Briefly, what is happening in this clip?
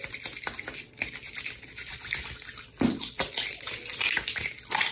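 Soap-lathered hands rubbing and scrubbing together, a quiet continuous wet rubbing with scattered small clicks.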